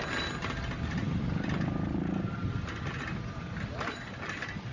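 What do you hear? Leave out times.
Bicycles ridden over a rough dirt lane, rattling, with wind on the microphone.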